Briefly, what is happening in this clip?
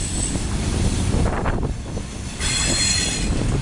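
Freight train of refrigerated boxcars rolling past on a sharp curve: a steady rumble with steel wheels squealing in high tones that come and go. After a short drop, a train horn sounds two long blasts.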